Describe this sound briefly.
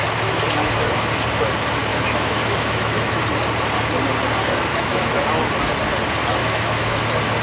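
Idling vehicle engine.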